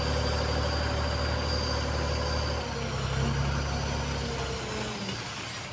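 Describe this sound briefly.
Heavy diesel engines of earthmoving machines running.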